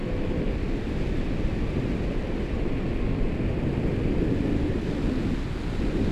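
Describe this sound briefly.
Steady low rumble of wind buffeting an action camera's microphone, from the airflow of a paraglider in flight.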